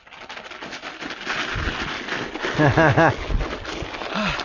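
Crunching, crinkling noise, with a man's brief voice of three quick syllables about three seconds in.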